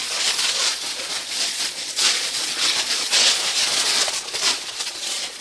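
Footsteps crunching and rustling through dry fallen leaves, an uneven shuffling crackle that rises and falls as the walker moves.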